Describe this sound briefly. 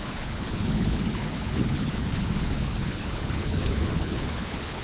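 Pouring rain as a steady hiss.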